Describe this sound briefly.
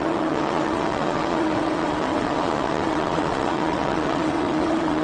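Industrial vacuum loader running steadily: a loud, unbroken machine drone with a few constant hum tones over it.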